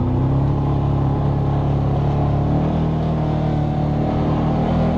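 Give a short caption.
Can-Am Maverick 1000 side-by-side's V-twin engine heard from the cab under hard throttle on dirt.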